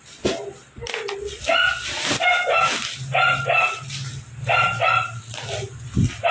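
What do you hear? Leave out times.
A dog barking again and again in runs of short, fairly high-pitched barks, with pauses between the runs. Underneath, plastic wrapping crinkles and crackles as a parcel is cut open by hand.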